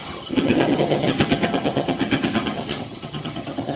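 An engine running with a low hum and a rapid, even pulse, starting about half a second in and slowly fading.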